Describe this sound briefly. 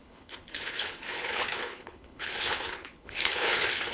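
Popcorn mix with pretzels, peanuts and candy corn, coated in chocolate drizzle, being stirred with a spatula in a bowl.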